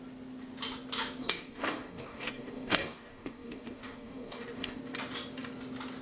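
Light clicks and taps of a ceiling fan's housing cover being handled and fitted around the motor, in two clusters with one louder knock about three seconds in, over a steady low hum.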